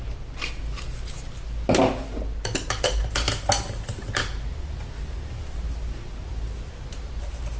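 A single knock about one and a half seconds in, then a quick run of light clicks and taps for under two seconds, as painting tools are handled on the work table.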